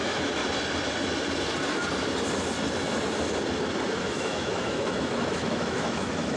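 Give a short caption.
Freight train of container wagons hauled by a Siemens Vectron electric locomotive passing close by, the wheels rolling on the rails in a steady rumble with fine clattering.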